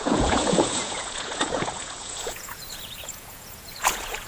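Hooked snakehead thrashing and splashing at the water's surface, with a burst of splashing about half a second in and smaller splashes after. Two sharp slaps or clicks come near the end.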